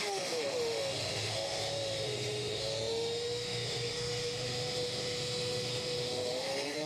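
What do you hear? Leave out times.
Dremel rotary tool with a small grinding bit cutting through a fiberglass cowling.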